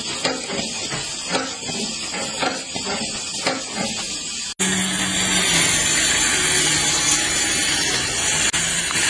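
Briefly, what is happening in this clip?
A small bench assembly machine working brass fittings: a steady hiss with irregular clicks and clacks.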